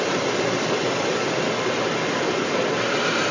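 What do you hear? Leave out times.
Industrial tomato washing machine running: a steady mechanical rumble with some clatter as cherry tomatoes are tipped into the elevator hopper.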